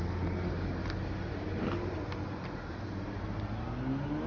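Cars cruising slowly past on a street, with a steady low engine hum. Near the end a passing car's engine, the Dodge Magnum's, rises in pitch as it accelerates by.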